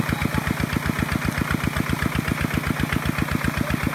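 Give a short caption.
Single-cylinder diesel engine of a Kubota two-wheel walking tractor running steadily with a rapid, even chugging, while the tractor is stuck in deep paddy mud with its cage wheels churning.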